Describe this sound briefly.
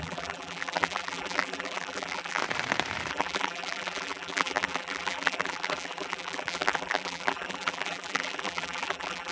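Steady rain pattering on a surface, a dense even hiss of fine drops.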